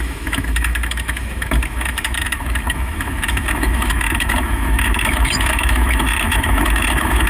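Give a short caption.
Onboard sound of a dirt-track midget race car's engine running hard.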